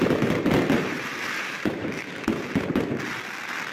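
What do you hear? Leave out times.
Aerial fireworks display.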